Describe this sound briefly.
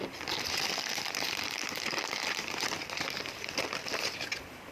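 Clear plastic zip-lock bag crinkling as it is handled.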